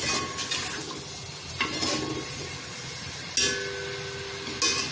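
Sliced onions frying in oil, sizzling steadily, while a steel spoon stirs and scrapes against the pot. It clinks against the metal several times; the loudest clink, about three and a half seconds in, rings briefly.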